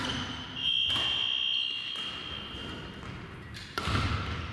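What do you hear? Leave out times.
Badminton doubles rally.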